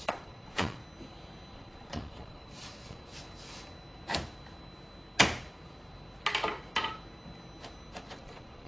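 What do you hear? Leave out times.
Sharp plastic snaps and cracks as long-handled cutters bite through the plastic mounts of a BMW's active grille shutter assembly.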